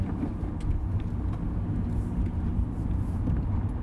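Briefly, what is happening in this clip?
Cabin sound of a 2001 Volkswagen Golf MK4 pulling away and driving.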